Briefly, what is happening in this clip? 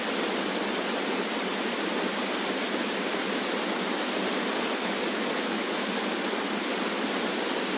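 Small river waterfalls cascading over rock ledges into pools: a steady, even rush of falling water with no deep rumble and no separate splashes.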